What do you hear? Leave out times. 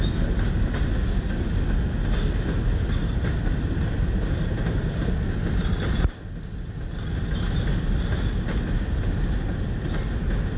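Freight train cars, autoracks and covered hoppers, rolling past on the track with a steady rumble and wheels clicking over rail joints.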